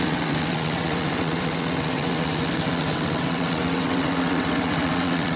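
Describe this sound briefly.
Newly installed Weichai diesel generator set running steadily on its first test run.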